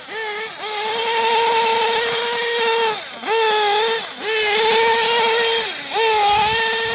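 LRP S8 BX 1/8-scale nitro buggy's small two-stroke glow engine running at high revs with a high-pitched whine. The pitch dips and climbs back about five times as the throttle is lifted and reapplied.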